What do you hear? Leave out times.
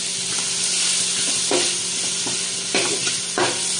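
Masala ingredients (coriander seeds, grated coconut, shallots, tomato and dried red chillies) sizzling in a metal pan, with a steady hiss. A metal spatula stirs and scrapes against the pan, making irregular clicks and scrapes. A steady low hum runs underneath.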